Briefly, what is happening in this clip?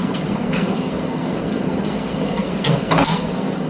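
A few sharp clinks and knocks over a steady hiss with a low hum.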